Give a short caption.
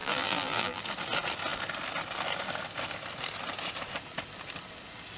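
Sliced onions frying in hot oil in a frying pan on a camping gas stove: a steady sizzle, full of small crackles.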